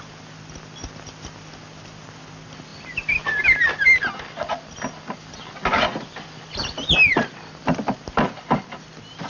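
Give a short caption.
Small birds chirping in short gliding calls.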